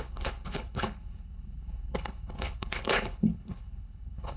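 A deck of tarot cards being shuffled, clicking about three times a second, then a few separate snaps and taps as cards are pulled and laid down, the loudest a little past the middle.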